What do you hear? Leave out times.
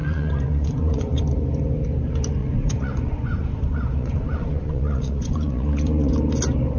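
A person chewing and biting while eating chicken wings and fries, with small wet mouth sounds and clicks, over a steady low hum.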